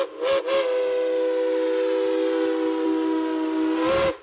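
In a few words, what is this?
steam locomotive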